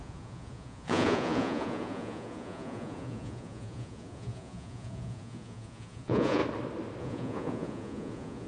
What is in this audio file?
Fireworks recorded at night, from my balcony. It was August 1st, our national holiday in Switzerland.
Recorded with a Tascam DR-05. No post-process.